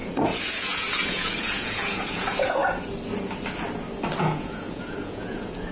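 Water poured from a plastic bowl into an aluminium pressure cooker onto washed toor dal, splashing for about two and a half seconds and easing off as the stream thins. A short knock follows about four seconds in.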